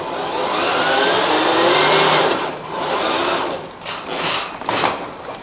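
6WD RC crawler's electric motor and geared drivetrain whining under throttle as the drive shafts turn. The whine rises for about two and a half seconds, comes again briefly, then eases off with a couple of clicks near the end.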